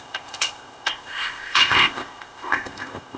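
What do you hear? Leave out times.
Irregular clicks and knocks of handling at the bed mill.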